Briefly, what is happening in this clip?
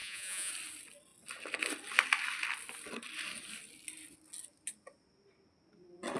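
Crinkly plastic rice bag crackling as it is handled, and raw basmati rice grains spilling and rattling onto a steel plate, in irregular bursts with pauses between them.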